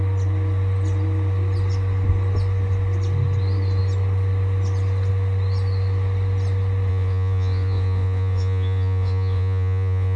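Small birds chirping in many short, high calls throughout, over a steady low hum.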